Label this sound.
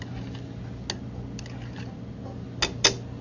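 chopsticks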